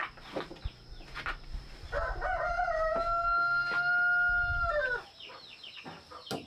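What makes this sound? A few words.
rooster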